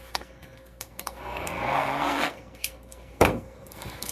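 Utility knife cutting the plastic wrap on a cardboard kit box: a scraping slice lasting about a second, with a few light clicks and one sharp knock about three and a half seconds in.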